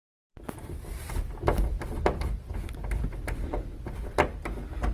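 Small metal clicks and taps of a combination wrench turning an 8 mm nut down onto a bolt, with a few sharper knocks among them. The sound cuts in suddenly about half a second in, after dead silence.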